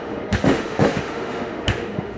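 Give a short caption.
Aerial fireworks launching and bursting.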